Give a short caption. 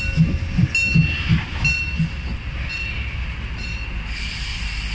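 Steam locomotive rolling slowly past close by: its running gear clanks and ticks, and the wheels give intermittent high squeals.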